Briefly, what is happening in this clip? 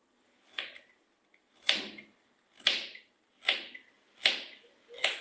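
Kitchen knife slicing a carrot into rounds on a plastic chopping board.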